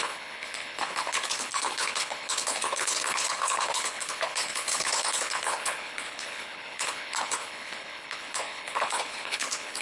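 Typing on a laptop keyboard: irregular runs of quick keystrokes with short pauses between them.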